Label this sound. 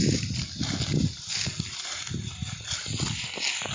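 sickle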